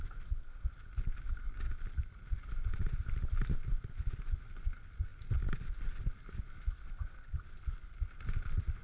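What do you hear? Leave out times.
Mountain bike ridden fast down a rough forest trail, picked up by a body-worn action camera: a dense, irregular rumble of knocks and rattles from the bike over the bumpy ground, mixed with wind buffeting on the microphone. A steady thin high tone runs above it.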